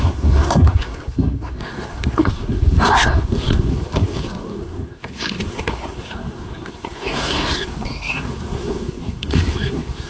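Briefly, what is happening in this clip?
Scattered knocks and bumps from handling gear on a kayak, with water noise, as fishing line is grabbed and hauled in by hand.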